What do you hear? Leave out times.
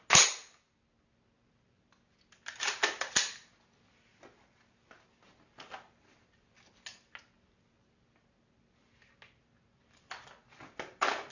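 Clusters of sharp metallic clacks and clicks from an AR-15 rifle being handled during magazine-change drills: magazines released and seated, the rifle's action clacking.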